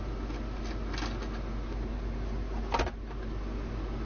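A steady low machine hum, with light clicks and one sharper plastic knock about three seconds in as the screws of a Raymarine ACU autopilot control unit are undone and its plastic cover is lifted off.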